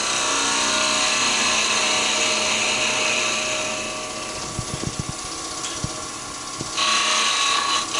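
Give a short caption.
Turning tool cutting a small spindle finial on a running wood lathe, taking it down towards final thickness.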